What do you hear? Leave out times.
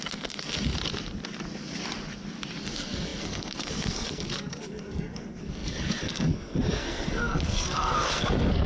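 Close handling noise from gloved hands working with a plastic packet of wax worms and fishing tackle.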